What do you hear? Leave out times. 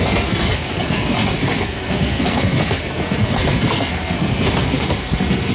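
Electric freight train passing close by.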